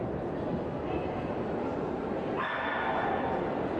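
Dogs barking and yipping in a large indoor hall, over people talking. About two and a half seconds in, a steady high whine starts and holds.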